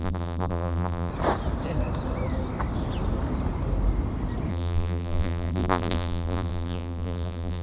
Pestalozzistraße, Berlin, Germany - Quiet green square, reverberant atmosphere
The square with trees, green and a playground is enclosed by high residential building giving a really pleasant all round reverberation to the sounds of children, birds and a loud passing plane.